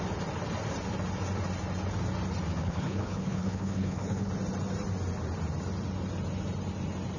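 Kubota DC-60 rice combine harvesters working in the field: a steady diesel engine hum with the even whirr and rattle of the cutting and threshing machinery, at a constant level.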